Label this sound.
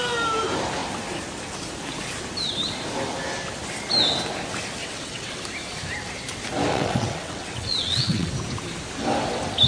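baby monkey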